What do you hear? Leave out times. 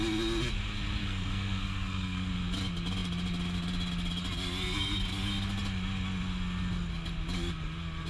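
Yamaha single-cylinder quad engine running under load while riding, mostly holding steady revs.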